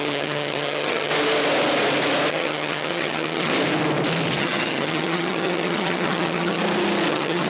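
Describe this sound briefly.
Twin Rolls-Royce Griffon V12 aero engines of a modified pulling tractor running at full power, dragging the weight sled down the track.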